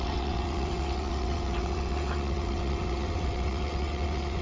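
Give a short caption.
Diesel engine of a 2019 ASV RT-120 Forestry compact track loader running steadily at low speed with a steady whine over its note.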